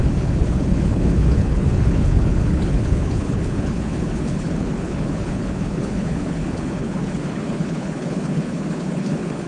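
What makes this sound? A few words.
thunder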